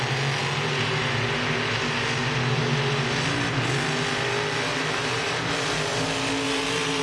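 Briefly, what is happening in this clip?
Grave Digger monster truck's supercharged V8 engine running hard through a freestyle run, revving up and down continuously as it drives through the mud.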